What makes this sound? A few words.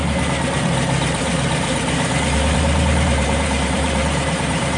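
car engine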